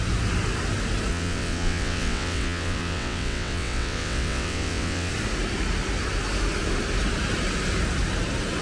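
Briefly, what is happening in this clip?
Steady traffic on a rain-wet multi-lane road: engines of cars and motorbikes with tyres hissing on the wet asphalt.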